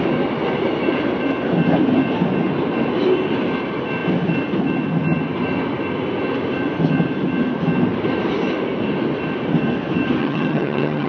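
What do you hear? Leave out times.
Freight train of autorack cars rolling past: a steady rumble and clatter of steel wheels on rail, with a thin, steady high tone running over it.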